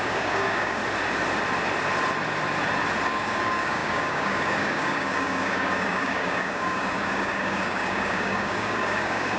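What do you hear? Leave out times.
KiHa 40 diesel railcar's engine idling steadily, heard close alongside the standing train.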